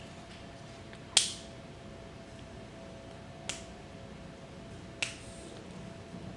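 Four sharp, short clicks spaced a second or two apart, the first the loudest, over quiet room tone with a faint steady hum.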